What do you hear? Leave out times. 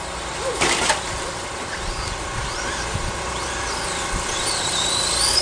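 Electric RC short-course trucks' motors whining, the pitch rising and falling as they speed up and slow through the corners on a dirt track.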